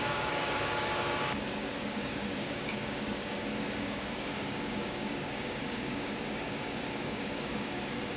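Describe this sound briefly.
TIG welding arc on stainless steel, a steady loud hiss with a faint buzz.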